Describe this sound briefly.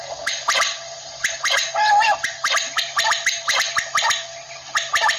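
Common quail (batair) calling over and over.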